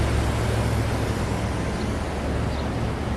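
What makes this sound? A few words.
traffic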